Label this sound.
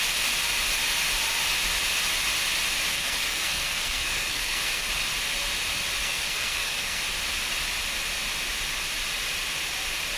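mister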